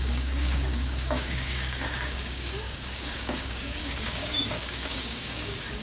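Red pepper pieces sizzling as they sauté in olive oil in a hot pan, with a spoon stirring them and clicking lightly against the pan now and then.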